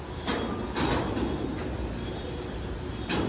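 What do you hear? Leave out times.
Freight train's centerbeam lumber flatcars rolling past: a steady low rumble.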